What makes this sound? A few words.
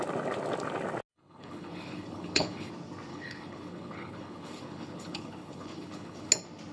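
cooking pots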